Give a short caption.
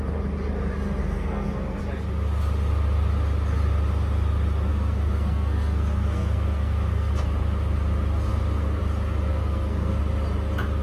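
Steady low hum inside a standing intercity passenger coach.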